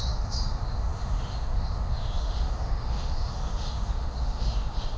06:00 Berlin Buch, Lietzengraben - wetland ambience
Deutschland, 14 April 2022